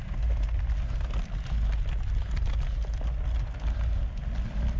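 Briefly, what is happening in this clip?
Mountain bike ridden at speed on a dirt and gravel forest road: a steady low rumble of tyre and wind noise, with scattered sharp clicks and rattles.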